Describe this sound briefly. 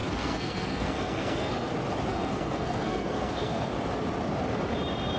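A light-rail train passing on the elevated track overhead: a steady, loud rumble with faint high wheel squeals, mixed with motorcycle and car traffic in the street below.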